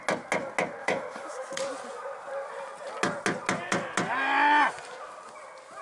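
A metal mess tin banged to make noise, sharp strikes in two quick runs of five at about four a second. About two thirds through, a drawn-out call bends up and down in pitch.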